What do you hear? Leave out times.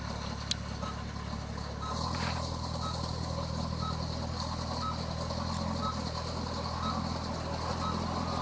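Princeton Piggyback PB70 truck-mounted forklift's engine running as it manoeuvres with a load of lumber.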